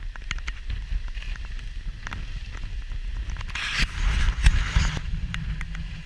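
Wind buffeting the microphone as a low rumble, with scattered sharp clicks and rattles, and a louder rush of hiss from about three and a half seconds in that fades a second and a half later.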